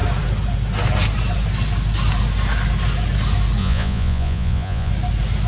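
Insects trilling in the background: a constant high-pitched buzz with a second high chirp pulsing about twice a second, over a steady low rumble.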